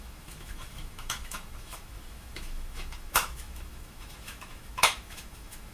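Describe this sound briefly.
Irregular small clicks and taps of a wooden paint rack's tabs being pressed and nudged into their slots by hand, with a few sharper clicks.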